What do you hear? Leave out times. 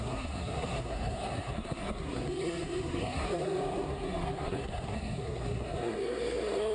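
Sport motorcycle engine running hard on a racetrack, heard from a camera mounted on the bike. Its note swells and sags repeatedly as the throttle is rolled on and off through the corners.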